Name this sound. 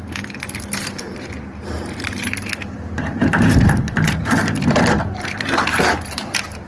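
object handling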